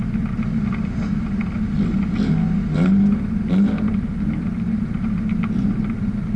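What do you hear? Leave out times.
Drift car engines idling steadily.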